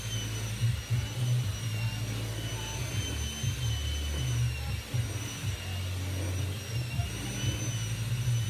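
Electric hand mixer running with its beaters in a plastic bowl of sugar cookie dough. The motor gives a steady high whine that wavers slightly in pitch, over an uneven low rumble.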